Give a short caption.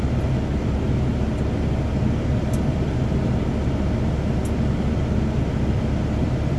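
Steady low hum of a semi truck's diesel engine idling, heard inside the cab.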